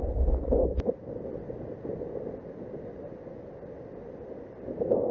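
Wind buffeting the microphone over choppy lake water washing against a stony shore. There is a sharp click at the start, and another about a second in, where the low wind rumble drops away.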